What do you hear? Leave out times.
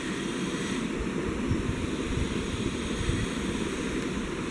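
Steady rushing background noise with a low rumble and no distinct events.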